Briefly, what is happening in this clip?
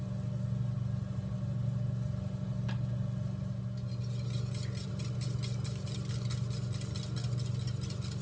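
A steady low mechanical hum.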